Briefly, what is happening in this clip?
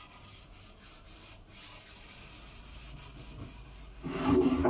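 Cloth rubbing clear paste wax into the bare pine surfaces of a wooden step stool, a soft steady wiping.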